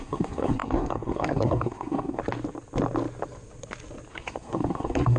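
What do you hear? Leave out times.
Mountain bike rolling fast down a rocky dirt trail: tyres crunching over stones and roots, with constant clattering and knocking from the bike as it is shaken over the rough ground.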